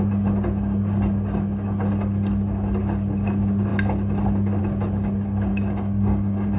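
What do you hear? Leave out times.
Midea front-loading washing machine tumbling a wash load: a steady motor hum under the soft knocks and swishes of clothes falling in the drum.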